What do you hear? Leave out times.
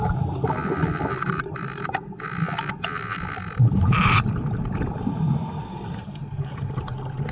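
Muffled underwater noise picked up through a camera's waterproof housing: water rushing past, with many knocks and scrapes from handling the speargun and the stringer of fish, over a faint steady hum.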